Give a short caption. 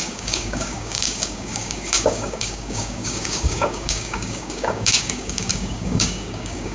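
Wooden spatula scraping and knocking against a non-stick kadai as chopped vegetables and wheat flour are stirred and roasted: an irregular run of clicks and scrapes.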